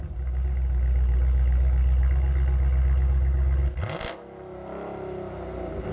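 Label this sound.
car exhaust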